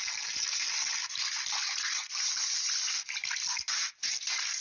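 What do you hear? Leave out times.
Wet squelching, slopping and splashing of hands mashing objects in bowls of goo and slime. It comes in long stretches broken by a few short quiet gaps, and sounds thin, with no low end.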